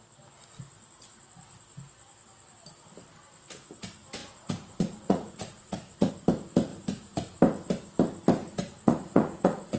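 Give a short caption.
Wooden pestle pounding crisp dried fish in a clay mortar.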